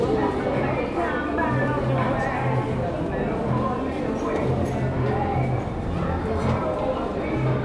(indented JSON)
{
  "date": "2010-12-23 15:30:00",
  "description": "Varese, Einkaufszentrum, Dauerberieselung, Norditalien, Konsummeile",
  "latitude": "45.82",
  "longitude": "8.83",
  "altitude": "388",
  "timezone": "Europe/Rome"
}